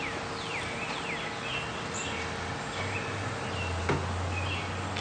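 Birds calling with repeated falling whistled notes and short chirps over the faint steady hum of a Husqvarna Automower 450X robotic lawnmower driving across the grass. A single sharp click comes about four seconds in.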